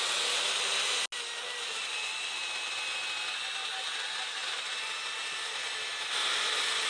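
Vevor portable metal-cutting bandsaw starting up and cutting through steel pipe, a steady high-pitched running whine with the blade rasping through the metal. Near the end there is a short loud knock as the cut finishes, then the motor winds down with a falling whine.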